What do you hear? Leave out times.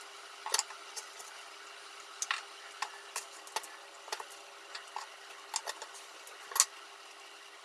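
Light clicks and taps of a knife and a small flower-shaped vegetable cutter on a mango-wood cutting board as carrot slices are cut into flowers.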